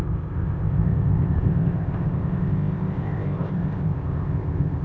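Toyota Corolla driving, heard from inside the cabin: a steady low rumble of engine and road noise. A level engine drone holds from about a second in until about four seconds in.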